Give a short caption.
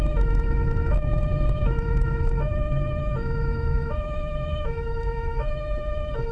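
German two-tone emergency siren (Martinshorn) of a medical transport vehicle on a blue-light run, heard from inside the vehicle.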